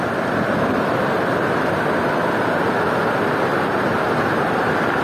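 Ocean surf breaking and washing up the shore, a steady rush of water noise.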